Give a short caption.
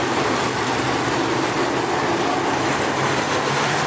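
A field of dirt late model race cars running hard around a dirt oval.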